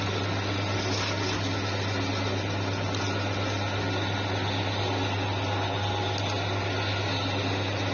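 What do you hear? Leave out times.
Electric meat grinder running with a steady, loud hum while it grinds a soft chocolate-flecked cream through its plate.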